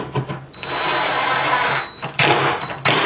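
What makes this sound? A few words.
cordless drill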